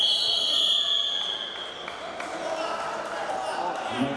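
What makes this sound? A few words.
referee whistle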